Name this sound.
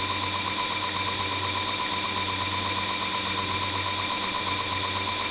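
belt grinder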